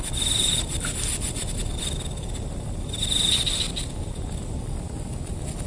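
Insects chirping in short, high, pulsed trills of under a second each, three or four times, over a steady low outdoor rumble.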